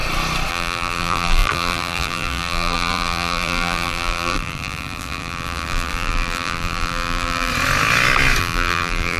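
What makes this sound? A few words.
dirt bike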